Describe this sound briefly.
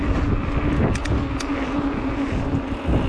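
Mountain bike rolling on asphalt: a steady tyre hum that slowly falls in pitch, with wind rumbling on the microphone.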